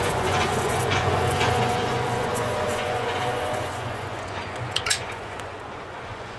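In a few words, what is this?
arc lighter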